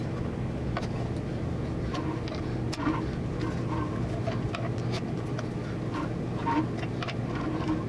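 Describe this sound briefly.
Scattered light clicks and taps of hand tools working metal as the front timing cover is fitted onto a 5.3L LS engine block, over a steady low hum.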